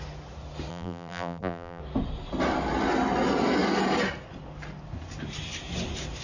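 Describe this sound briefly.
Rubbing and scraping of a hand-held applicator on a car door's scratched paint.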